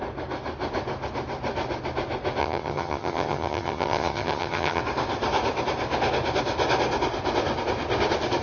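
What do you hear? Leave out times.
LNER K4 No. 61994 'Great Marquess', a three-cylinder steam locomotive, working a goods train as it approaches and passes, its running growing steadily louder.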